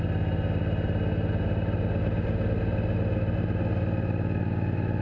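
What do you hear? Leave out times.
Suzuki Boulevard C90T cruiser's V-twin engine running steadily while riding at highway speed, heard from a handlebar-mounted camera.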